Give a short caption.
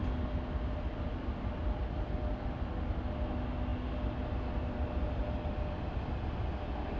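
A train running on the rails.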